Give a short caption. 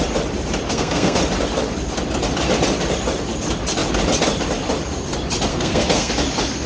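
R211 subway train running at speed, with a steady rumble of wheels on rail and some wheel squeal.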